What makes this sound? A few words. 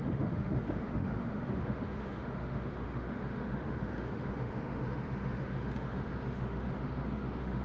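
car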